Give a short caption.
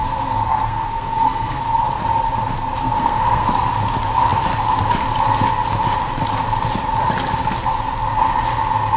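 Hoofbeats of a horse loping on soft arena dirt, over a steady hum.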